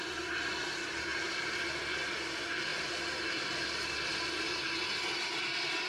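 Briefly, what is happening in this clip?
Steady hissing rush of liquid nitrogen flowing through a transfer hose into dewar tanks and boiling off as vapour, with a steady hum underneath.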